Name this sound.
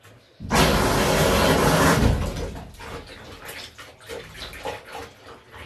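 bathtub faucet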